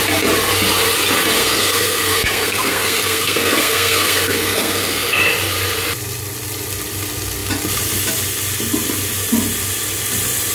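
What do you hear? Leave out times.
Masala sizzling in hot oil in an aluminium pressure cooker, stirred with a metal ladle that scrapes and clicks against the pot.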